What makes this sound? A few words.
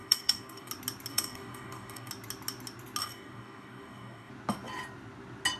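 bowl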